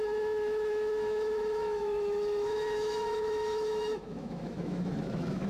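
Steam locomotive whistle sounding one long, steady blast that cuts off sharply about three and a half seconds in. It is followed by the rumbling run of the steam train.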